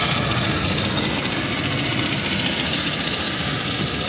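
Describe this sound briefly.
Swardman Electra battery-electric reel mower running as it is pushed across the lawn, its spinning reel cutting grass with a steady whirr and a faint motor whine, slowly fading as it moves away.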